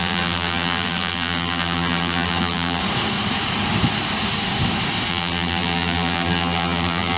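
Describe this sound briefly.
Dassault Falcon 7X's three Pratt & Whitney Canada PW307A turbofan engines whining steadily at taxi power.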